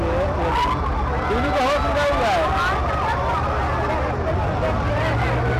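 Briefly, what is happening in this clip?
Crowd babble and riders' shouts over the loud, steady low rumble of a spinning fairground ride's machinery.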